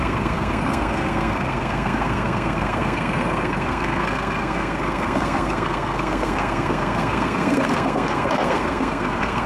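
Truck engine running steadily, powering a hydraulic log-loader crane, with a few sharp knocks of logs on logs in the second half as the grapple sets its load down.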